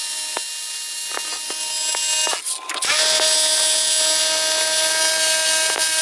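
Electric SDS rotary hammer running against a seized, heavily corroded rear wheel bearing hub, a steady whining hum with scattered sharp knocks of the bit on the hub. It cuts out briefly about two and a half seconds in and then starts again.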